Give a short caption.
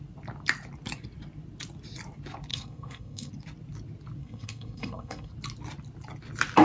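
Close-miked chewing of crab meat, with many short sharp cracks and clicks of crab-leg shell being snapped and pulled apart by hand.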